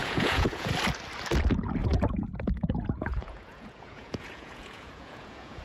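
Wind buffeting the microphone over rushing sea water, loud and gusty for the first few seconds, then dying down to a quieter steady hiss.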